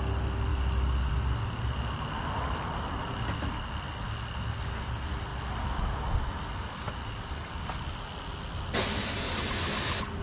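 Paint spray gun on a house-painting job: about eight and a half seconds in, a loud hiss of spray lasting a little over a second, over a steady low rumble.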